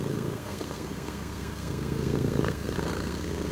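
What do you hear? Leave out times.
Domestic cat purring while being stroked.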